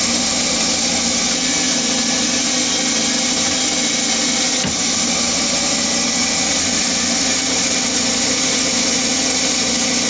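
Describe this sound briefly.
Steady hiss of compressed air from a Noga air mister at a small CNC lathe, over a steady machine hum.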